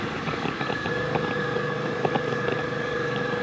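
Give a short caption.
Yamaha XSR700's parallel-twin engine running steadily under way, faint beneath wind and road noise, with a few small ticks.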